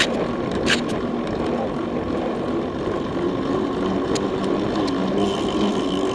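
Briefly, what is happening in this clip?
Mountain bike rolling along an asphalt path.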